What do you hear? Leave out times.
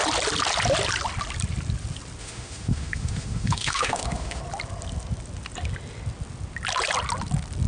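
Hooked lemon shark thrashing at the water's surface beside the boat, splashing in bursts.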